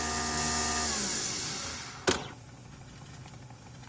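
An electric motor in a household appliance running with a steady hum, then winding down and stopping about a second in, followed by a single sharp knock.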